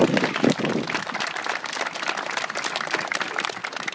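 A crowd applauding, many hands clapping together, loudest in the first second.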